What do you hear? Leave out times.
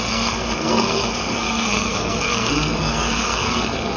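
Surgical suction aspirator running with a steady hiss and low hum as its metal tip draws saline irrigation out of the tooth socket while it is flushed after the distomolar extraction.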